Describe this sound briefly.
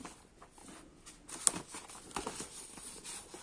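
Magazine pages being leafed through and handled: faint paper rustling and soft page flaps.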